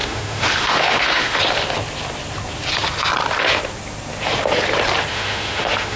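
Sheets of paper rustling and crinkling in several short bursts as papers on a desk are leafed through and shuffled, over a faint steady low hum.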